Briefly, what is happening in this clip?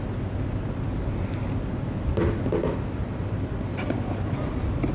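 Hands handling headphones and their box packaging.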